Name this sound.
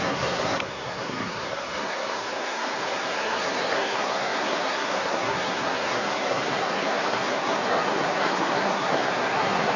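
river rapids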